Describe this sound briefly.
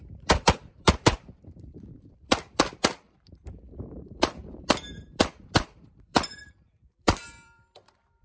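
Atlas Athena pistol fired in rapid pairs and short strings of shots, with pauses between groups as the shooter moves between positions. A metallic ringing follows a few of the shots, from steel targets being hit.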